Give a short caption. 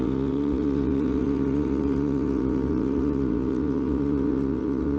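A small motorcycle's engine running steadily at highway cruising speed, as heard from the rider's helmet.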